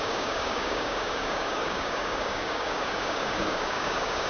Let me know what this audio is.
Peaceful sounds of the ocean at night, lopping short audio file. Recorded with the Zoom H5 portable recorder and stock stereo X-Y mic attachment. Some loudness and EQ processing in SoundForge and Cubase.